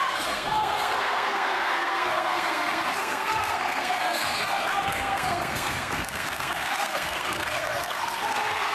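A basketball dribbled on a hardwood gym floor, heard against a steady background of many crowd voices echoing in the gym.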